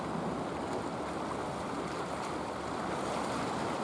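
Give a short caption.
Small waves washing against a pebble shore and concrete breakwater.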